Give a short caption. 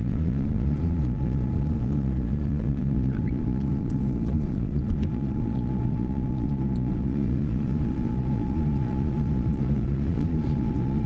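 Cabin noise inside a Boeing 787-8 climbing out after takeoff: a steady rush of engines and airflow.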